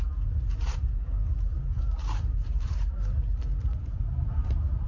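Cardboard mailer being torn and pulled open by hand: a handful of short tearing and rustling strokes over a loud, steady low rumble.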